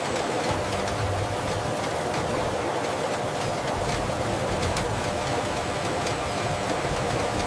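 Textile fibre-processing machinery running: a steady, even mechanical noise with a faint underlying hum.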